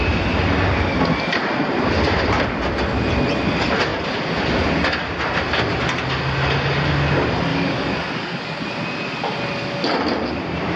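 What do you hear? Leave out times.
Liebherr 974 demolition excavator's jaws tearing and crunching the steel plate of a double-walled oil tank: steady metal clatter and screeching with repeated clanks, over the machine's running diesel engine and hydraulics.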